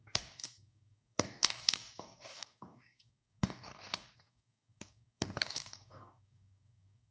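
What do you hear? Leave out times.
A plastic highlighter tossed and flipped again and again onto a spiral notebook.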